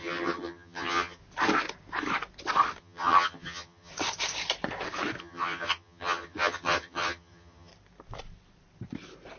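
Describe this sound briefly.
Fingertips rubbing dried masking fluid off a black acrylic-painted paper page.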